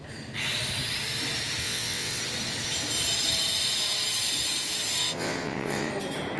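A power tool running with a loud, steady high-pitched hissing whine. It starts about half a second in and cuts off abruptly after about five seconds.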